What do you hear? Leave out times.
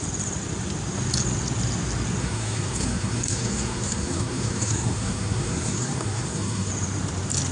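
Close mouth sounds of a man eating adobo of small birds, rail and quail, by hand.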